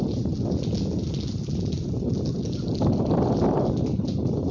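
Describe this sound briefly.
Cyclone wind blowing hard in gusts, buffeting the phone's microphone as a loud, rough rumble that swells and eases, with rain falling.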